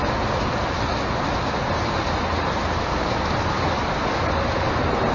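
Steady low rumble of highway traffic passing overhead, heard from inside a concrete tunnel under Interstate 81, even in level with no distinct events.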